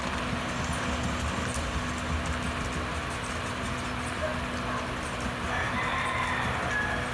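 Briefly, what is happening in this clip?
A horse's hooves clip-clopping on a hard track in an even, repeating rhythm as it is ridden at a steady gait, over a steady low hum.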